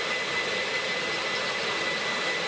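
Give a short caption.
Industrial wet vacuum cleaner running steadily while sucking water off a wet floor, its motor giving a loud, even rushing noise with a high whine that sinks slightly in pitch.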